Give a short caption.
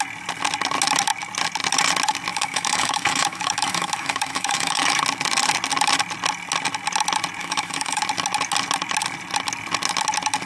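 Mountain bike with a Springer dog-leash attachment rolling over cracked pavement: constant rattling and clatter from the bike and its fittings, with a steady hum underneath.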